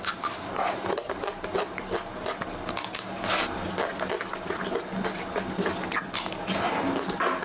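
Close-miked eating of a chocolate-coated ice cream bar with a nut-studded shell: a bite that cracks the crisp coating, then chewing with many small, irregular crackles and crunches.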